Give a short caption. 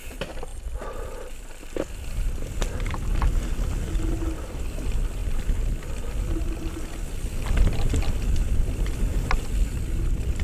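Wind rumbling on a helmet-mounted action camera's microphone, with clattering knocks and clicks from a mountain bike riding down a rough dirt trail.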